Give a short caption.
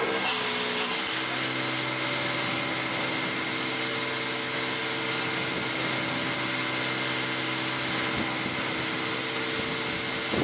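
LeisuWash touchless car wash machine at work: a steady spray hiss over the hum of its pumps and motors.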